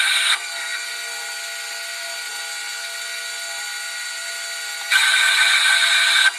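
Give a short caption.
Scattered clicks and handling sounds.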